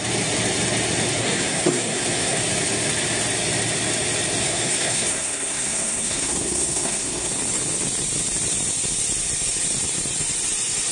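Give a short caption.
Log band sawmill running and cutting through a teak log on its carriage, a steady mechanical noise.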